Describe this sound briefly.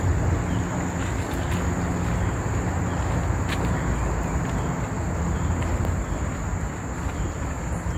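Insects droning in a steady high pitch, over a constant hiss and a low rumble.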